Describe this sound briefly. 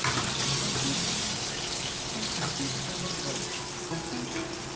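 Breaded chicken deep-frying in a pan of hot oil: a steady sizzling hiss.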